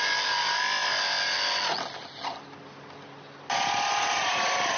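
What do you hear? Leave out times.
Electric drill with a hole saw boring round holes through a wooden wall; the motor's whine rises and falls in pitch as the saw loads up in the cut.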